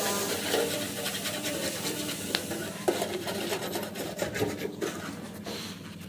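Long insulated air-conditioner refrigerant pipe scraping and rubbing on concrete pavement as it is handled and pressed straight by hand, with irregular scratches and small knocks.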